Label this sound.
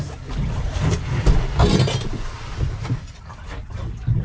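shark handling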